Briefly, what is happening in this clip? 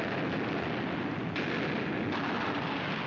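Continuous din of cannon fire and explosions from an old film's battle soundtrack, a dense, steady noise without separate shots, changing abruptly in tone a few times.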